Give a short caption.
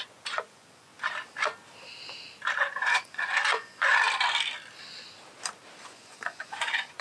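Clicks, clatter and scraping of a new circular saw being handled and adjusted by hand, its metal base plate and fittings shifted while the motor is off.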